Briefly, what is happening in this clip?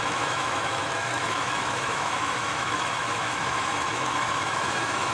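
Metal lathe running steadily, its motor and gearing giving a constant whine.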